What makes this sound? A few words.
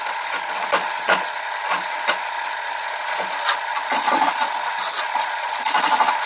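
chisel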